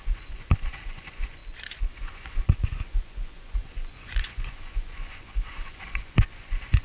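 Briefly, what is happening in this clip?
Handling noise on a small action camera: scattered sharp knocks and taps, with fabric rubbing and rustling against the microphone as the camera is moved and set down among packs and gear.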